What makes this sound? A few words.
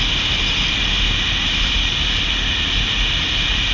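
ATV engine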